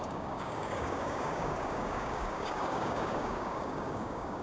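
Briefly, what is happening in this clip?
Small sea waves washing in and drawing back over a pebble beach, swelling and easing with each surge, with wind buffeting the microphone.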